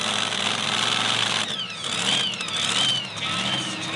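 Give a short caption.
Supercharged engine of a modified two-wheel-drive pulling truck running flat out under load while pulling a sled, its pitch wavering up and down as the truck bounces down the track.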